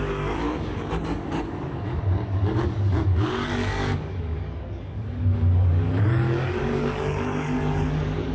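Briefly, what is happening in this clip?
Grave Digger monster truck's supercharged V8 engine revving hard, the pitch climbing and falling again and again as the truck drives across the dirt.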